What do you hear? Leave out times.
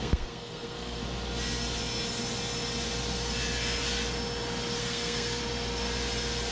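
Table saw running steadily with a constant whine as it cuts a sheet of furniture-grade plywood fed along its sliding table.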